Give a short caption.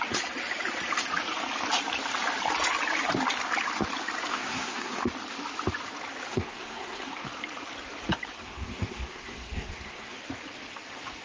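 A thin stream of water trickling and splashing down rocks into a pool: a small waterfall running low, its flow weak in the dry season.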